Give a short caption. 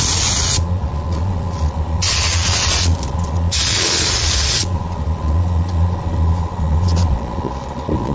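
Gravity-feed paint spray gun spraying epoxy primer in repeated trigger pulls, each a burst of air hiss. Most pulls are short.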